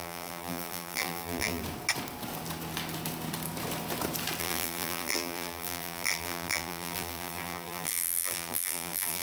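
Scattered sharp taps and knocks as loose quarter horse foals move over the arena footing, a few at a time. A short loud rushing burst comes about eight seconds in, followed by two brief ones.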